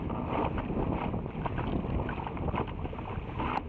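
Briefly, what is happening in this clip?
Water rushing and splashing past the hull of a Topper Topaz sailing dinghy moving fast through chop, mixed with wind buffeting the microphone.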